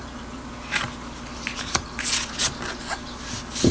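Tarot cards being handled: a few short, soft slides and taps of card stock against the deck, about a second in and again between two and three seconds, over a faint steady hum.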